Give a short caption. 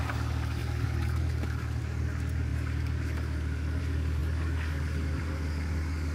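Jeep Gladiator crawling slowly over a rough off-road trail: the engine runs low and steady, with a few short knocks and rattles from the truck.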